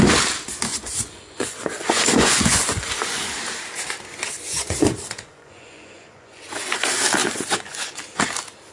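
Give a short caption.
Cardboard shipping box being opened by hand: tape torn off and cardboard and the plastic-wrapped noodle cups inside handled, in irregular bursts of tearing and crinkling with short pauses between.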